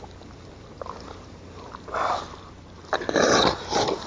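Thick wet mud squelching and sucking as a leg sunk knee-deep is worked loose, the shoe left stuck in it. There is a short squelch about two seconds in and a louder, longer one a second later.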